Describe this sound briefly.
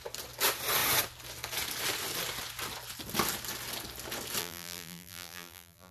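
Packing tape being picked at, peeled and torn off a cardboard shipping box by hand, with crinkling and ripping.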